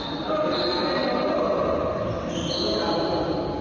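Badminton hall in play: shuttlecocks being struck by rackets, shoes squeaking on the court floor, and players' voices echoing around the large hall, with short high squeaks coming and going.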